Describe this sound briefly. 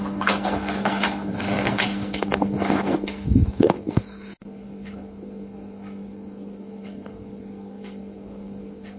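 Rustling and clicking as a new smartphone and its cardboard box are handled, in two bunches.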